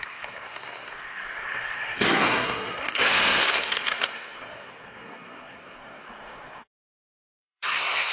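Consumer firework rocket climbing with a rushing hiss and light crackle, then bursting with a sudden bang about two seconds in and a second, longer crackling burst a second later that slowly fades. After a second of silence, a loud rush of another rocket launching starts near the end.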